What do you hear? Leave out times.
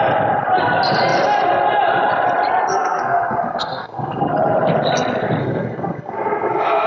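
Futsal played in a large, echoing hall: players shouting and calling to each other while the ball is kicked and bounces on the court floor.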